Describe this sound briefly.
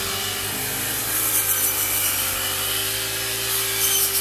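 Four-stroke engine of a walk-behind self-propelled paddy reaper running steadily, with a dry mechanical rasping over it.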